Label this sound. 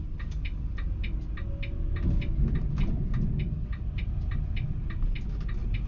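bus engine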